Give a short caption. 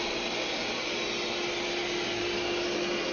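Lydsto W2 robot vacuum cleaning across bath rugs and tile floor.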